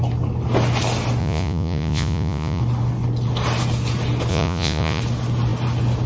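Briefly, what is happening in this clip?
A person chewing and biting food, with soft crunches and small clicks over a steady low hum.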